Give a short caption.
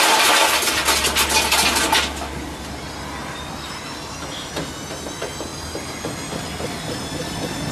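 Front-loading washing machine speeding up its drum.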